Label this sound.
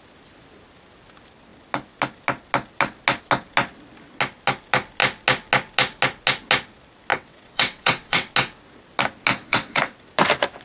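tapping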